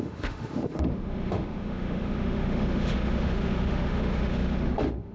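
Several sharp metallic clicks of a key working a doorknob lock. About half a second in, a steady car engine rumble takes over and cuts off suddenly near the end.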